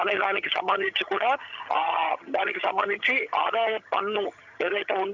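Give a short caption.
Speech only: a reporter talking continuously in Telugu over a telephone line, the voice thin and cut off above the phone band.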